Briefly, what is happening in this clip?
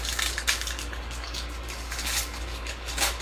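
Foil wrapper of a Panini Prizm basketball card pack crinkling and tearing as it is ripped open by hand, in a series of short crackly rustles.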